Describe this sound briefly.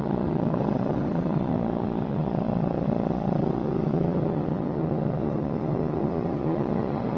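Jet engines of a taxiing Boeing 787-9 running steadily at low power.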